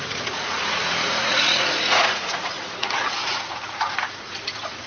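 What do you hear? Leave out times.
Street-stall handling noise: scattered clicks and clatters as green pods are scooped up and poured into a plastic basket, over a steady background of street traffic.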